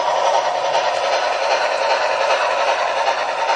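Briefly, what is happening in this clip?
Bachmann HO-scale 2-8-0 model steam locomotive running, its Sound Value decoder playing steam-engine running sounds through the model's small onboard speaker, along with the model's running noise on the track. A steady, thin sound with no bass.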